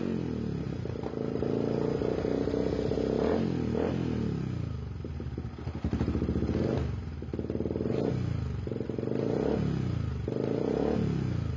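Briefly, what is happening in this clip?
Single-cylinder engine of a Yamaha New Vixion fitted with a flame-spitting exhaust, revved over and over.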